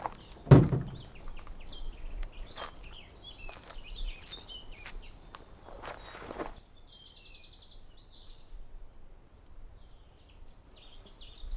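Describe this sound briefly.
Birds chirping and singing in woodland.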